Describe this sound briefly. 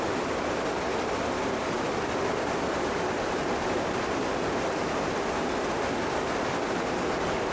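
Fast river current rushing steadily through a riffle close by.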